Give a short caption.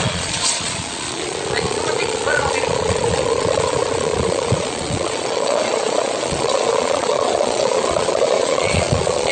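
Kite hummer (sendaren) on a large flying kite, droning at one steady pitch that swells and fades as the wind pulls on the kite.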